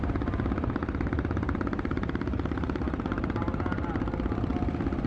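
Diesel engine of a passenger river launch running under way, a rapid, even throbbing that holds steady throughout.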